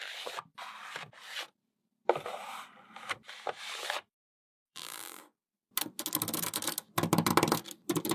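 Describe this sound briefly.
Small magnetic balls clicking and rubbing against each other and against card panels as ball-covered sections are handled and set in place.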